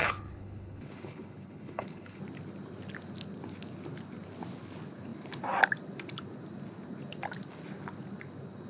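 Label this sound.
spoon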